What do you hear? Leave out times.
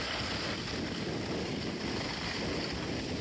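Wind rushing over a handheld phone's microphone during a downhill ski run, with the skis hissing and scraping over packed snow.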